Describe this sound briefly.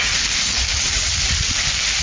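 Beef short ribs sizzling on a hot iron griddle: a steady high hiss with scattered sharp clicks and pops.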